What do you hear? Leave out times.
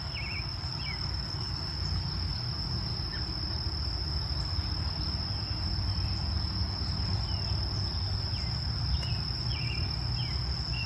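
Steady high-pitched insect chorus, crickets or katydids, droning without a break, with scattered short bird chirps and a low background rumble.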